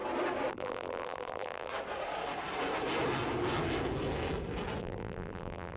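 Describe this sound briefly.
Jet engine noise from a fighter jet flying a display pass, loud and continuous.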